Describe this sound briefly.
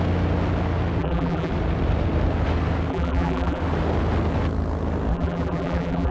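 Airboat engine and air propeller running steadily while under way: an even, low drone.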